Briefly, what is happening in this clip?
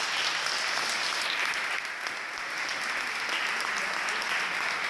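Audience applauding.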